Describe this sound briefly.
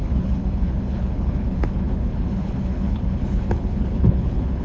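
Steady low rumble of a car's engine, heard from inside the cabin.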